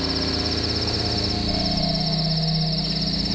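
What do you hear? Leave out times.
Steady high cricket chirring over a slow, eerie drone of low held tones that shift in pitch.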